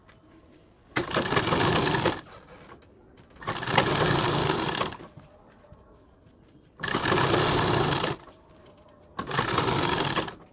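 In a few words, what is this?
sewing machine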